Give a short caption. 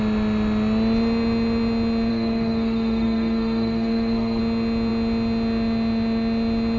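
HobbyZone Champ RC plane's electric motor and propeller, heard from a camera riding on the plane: a loud, steady whine over a rush of air.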